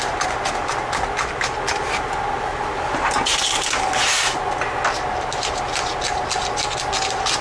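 Paper pages being handled and pressed onto the plastic discs of a discbound planner: a string of small clicks and ticks, with brief paper rustles about three and four seconds in.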